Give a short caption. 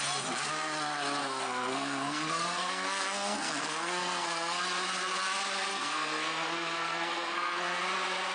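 Škoda Fabia R5 rally car's turbocharged four-cylinder engine at high revs as it passes.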